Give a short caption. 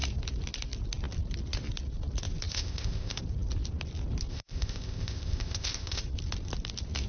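Wood fire crackling in a fireplace: dense, irregular pops and snaps over a low rumble.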